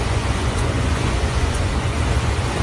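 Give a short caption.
Loud, steady engine and airflow noise inside the cabin of a military transport aircraft: a deep rumble with a hiss over it.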